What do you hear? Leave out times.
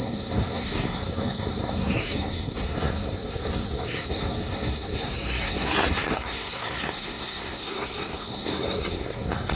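Crickets trilling in a steady, continuous high-pitched chorus.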